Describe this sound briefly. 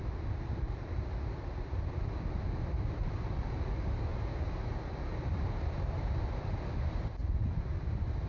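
Heavy surf breaking and washing in over a beach, a continuous deep rumble of waves and foam, with wind buffeting the microphone.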